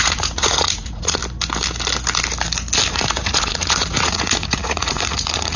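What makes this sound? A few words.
foil wrapper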